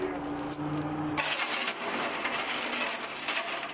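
A steady engine hum that cuts off about one and a half seconds in, followed by a dense run of metallic clinks and rattles from a steel chain being handled at the bus's front end.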